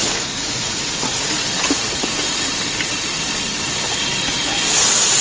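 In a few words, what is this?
camp stove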